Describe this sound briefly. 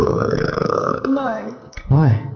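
A person burping.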